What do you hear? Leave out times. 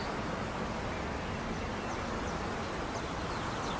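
Steady rushing outdoor noise of wind and distant traffic.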